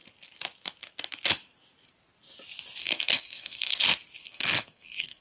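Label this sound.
velcro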